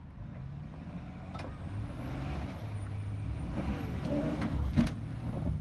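Pickup truck engine running hard under load while it pulls another truck on a tow strap. It gets louder about one and a half seconds in, with a high whistle rising and falling over it. A single sharp bang comes about four and a half seconds in.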